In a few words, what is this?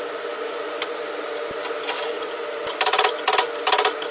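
hammer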